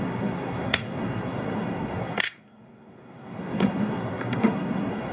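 Handheld camcorder handling noise over a steady room hum, with a few light clicks. A sharp click nearly two and a half seconds in is followed by the sound dropping out briefly and then fading back in.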